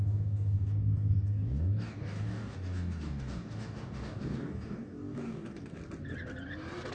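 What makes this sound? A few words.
car engine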